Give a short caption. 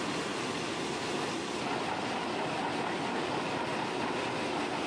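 HTC Duratiq RX6 four-disc concrete floor grinder running and grinding a concrete floor.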